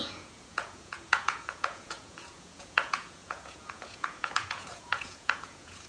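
A spoon stirring thick homemade slime in a small plastic pot: light, irregular clicks and taps, about three a second. The taps stop shortly before the end. The slime is nearly done, pulling away from the sides of the pot.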